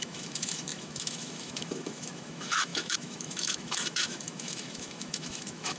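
Small screws and nuts being backed out with a precision screwdriver and dropped into a small cup: scattered light clicks and taps, with a few louder clatters about two and a half and three and a half seconds in.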